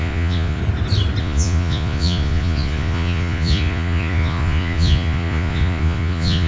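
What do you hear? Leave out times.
Small songbirds around a backyard seed feeder calling.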